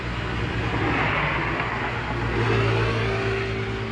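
Street traffic: a motor vehicle's engine running and passing close by, with tyre and road noise swelling and growing loudest about three seconds in.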